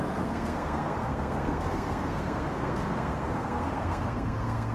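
Road traffic: motor vehicles running close by, a steady rumble. A low engine hum comes up about four seconds in.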